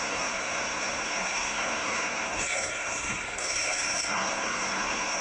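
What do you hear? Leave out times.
Drilling machine running steadily as a long twist drill bores the exhaust passage down through a model traction engine's cylinder block.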